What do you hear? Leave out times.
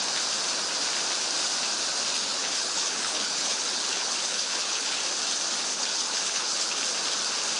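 Heavy rain pouring steadily onto paved ground and puddles, a dense, even hiss.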